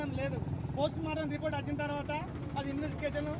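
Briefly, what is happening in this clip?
Protesters shouting slogans, one voice leading and others joining in, over a steady low rumble.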